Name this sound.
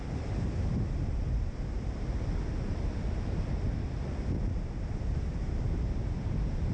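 wind and surf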